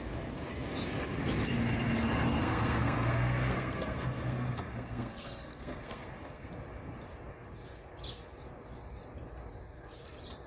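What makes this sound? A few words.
bird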